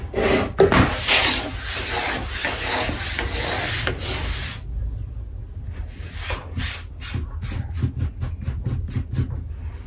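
Loose plastic sequins being scraped together by hand across a tabletop, then a run of small quick ticks as they are gathered up.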